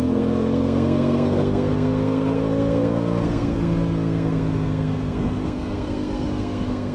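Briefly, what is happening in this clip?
Aprilia Tuono 660's parallel-twin engine under way on the road.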